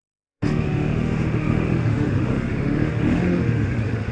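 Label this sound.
ATV engine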